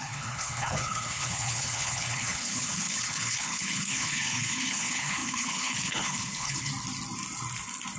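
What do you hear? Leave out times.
Whole prawns frying in oil in a nonstick pan: a steady sizzle over a low hum.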